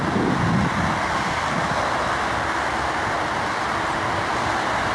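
Steady jet noise from a British Airways Boeing 747's four Rolls-Royce RB211 turbofans at takeoff thrust as the airliner climbs away; the low rumble eases slightly after the first second.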